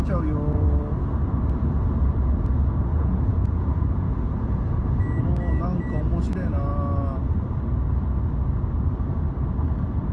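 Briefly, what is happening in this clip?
Road noise inside a car cabin at freeway speed: a steady low rumble of engine and tyres on concrete.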